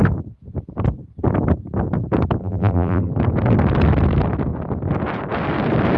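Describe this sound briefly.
Strong wind buffeting the microphone in gusts.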